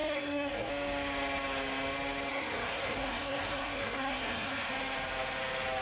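Huijia Pro-21321 brushless cordless drill in hammer mode, driving a 6 mm masonry bit into a concrete paving block: a steady motor whine that sags slightly in pitch near the end and then cuts out briefly. The drill is running on a battery that was not charged before use.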